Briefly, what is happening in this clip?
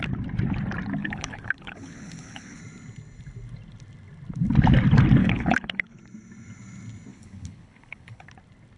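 Scuba diver breathing through a regulator, heard underwater.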